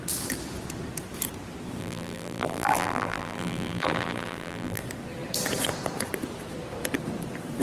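Microphone handling noise: clicks, knocks and rubbing as a small microphone and its cable are handled and fitted, with sharp knocks about two and a half seconds in, about three and a half seconds in and near the end.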